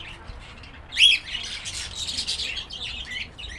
Poznan, old zoo, Australian parrots
Poznan, Poland, 4 September 2010